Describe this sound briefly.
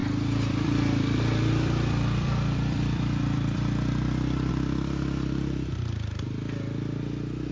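CFMoto CForce 450L ATV's single-cylinder engine running under throttle.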